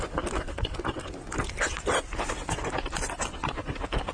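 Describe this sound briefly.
Close-miked chewing and lip smacking on soft, fatty braised pork: wet mouth sounds with many irregular clicks and smacks.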